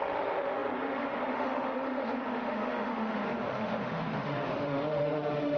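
A pack of open-wheel single-seater race cars running together, their high-revving engines overlapping. The engine notes drop in pitch about halfway through, then climb again near the end.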